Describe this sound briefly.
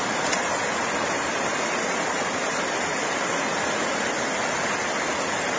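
Steady rush of flowing water, a stream or small cascade.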